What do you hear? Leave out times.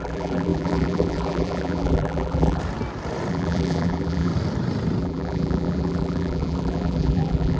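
A field of racing kart engines running on a dirt oval.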